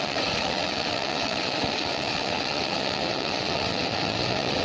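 Garden fountain's tall water jet splashing steadily into its basin. A low steady hum comes in about three and a half seconds in.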